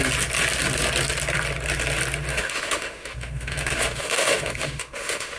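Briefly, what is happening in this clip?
Doritos tortilla chips being crunched with a full mouth, mixed with the crinkling of the chip bag as a hand rummages in it for more.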